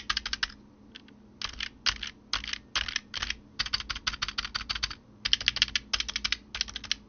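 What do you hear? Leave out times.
Typing on a Razer Huntsman Mini 60% keyboard with red linear opto-mechanical switches, whose stems carry silicone dampening strips. Single keystrokes with short pauses come first.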